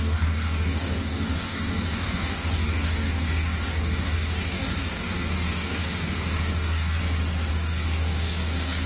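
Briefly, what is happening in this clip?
A large engine running steadily, with a deep, even hum and no change in speed.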